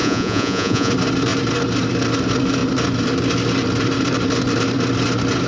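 Drill press running with a steady motor hum, its pitch and level holding even throughout.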